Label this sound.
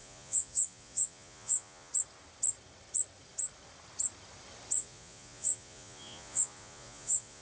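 sparrow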